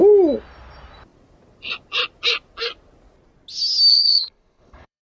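Snowy owl calls: a single hoot that rises and falls in pitch, then four short, evenly spaced barking notes, then a brief high screech.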